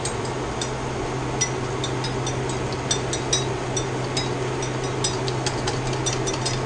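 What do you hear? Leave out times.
Wire whisk clicking rapidly and irregularly against the side of a bowl while stirring a thick powdered-sugar glaze by hand.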